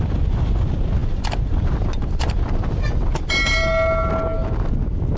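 Steady low rumble of a moving bus with wind buffeting the microphone, broken by two short knocks. About three and a half seconds in comes a brief ringing tone lasting about a second, like a bell or horn.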